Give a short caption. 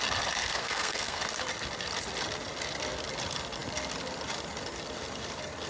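Garden-railway model locomotive running along the track with its train of small wagons: a steady mechanical hum and rattle of motor, wheels and wagons on the rails.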